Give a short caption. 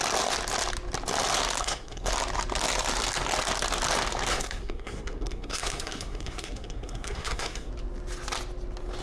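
Clear plastic packaging bag crinkling as it is pulled off an inflatable tube.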